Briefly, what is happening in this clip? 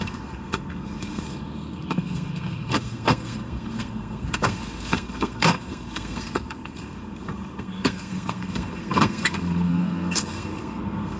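Inside a car cabin: a steady low engine hum with scattered sharp clicks and knocks, about a dozen of them, unevenly spaced.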